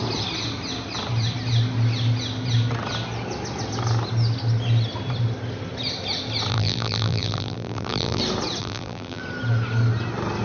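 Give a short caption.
A flock of yellow-throated sparrows chirping: rapid trains of quick, high chirps that come in spells with short lulls. A low pulsing hum runs underneath.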